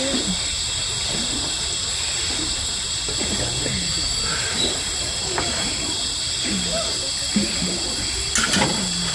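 Night insects chirring steadily in several high, unbroken tones, with a single sharp knock about eight seconds in.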